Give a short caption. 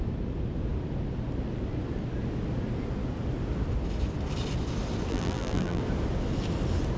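Wind rushing over the microphone of a moving bicycle's camera, with ocean surf breaking on the rocks beside the path.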